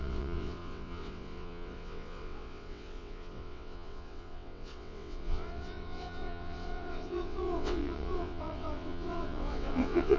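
An engine running steadily with a low hum, with a single sharp knock about halfway through and indistinct voices in the second half.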